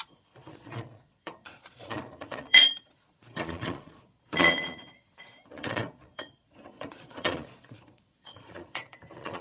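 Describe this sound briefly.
Close-up rummaging inside a refrigerator: items are moved about and set down on the shelves in a steady string of clinks and knocks. Some clinks have a short glassy ring, and a few are sharper and louder than the rest.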